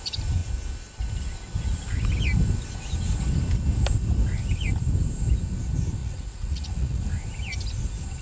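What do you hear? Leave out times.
Savanna field ambience.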